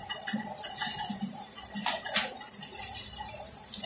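Chicken balls deep-frying in hot oil in a wok: a steady sizzle with scattered sharp crackles.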